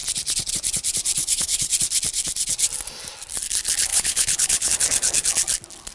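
Prayer beads (a mala) rubbed briskly between the palms, a rapid back-and-forth rasping of beads and skin. It runs in two spells with a short let-up about three and a half seconds in, and stops shortly before the end.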